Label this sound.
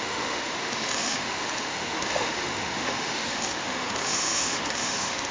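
fishing reel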